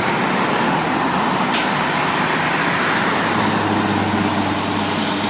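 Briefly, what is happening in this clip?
Tow trucks and other vehicles driving past.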